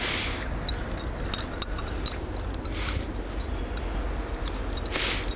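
Steady low rumble of wind buffeting the microphone. Three short hissing bursts come through it: about half a second in, around three seconds, and just after five seconds.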